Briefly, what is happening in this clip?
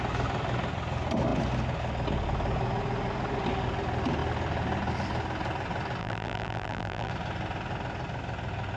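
John Deere 5310 tractor's three-cylinder diesel engine running as the tractor drives away, fading steadily with distance. A few sharp knocks.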